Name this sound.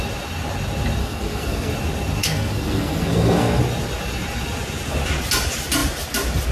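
machinery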